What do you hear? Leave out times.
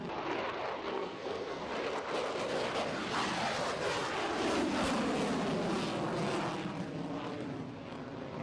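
F-22 Raptor's twin F119 turbofan engines passing overhead in a continuous jet roar.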